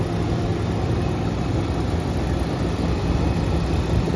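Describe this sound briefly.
1979 Mercedes-Benz 450SL's 4.5-litre V8 idling steadily shortly after a cold start.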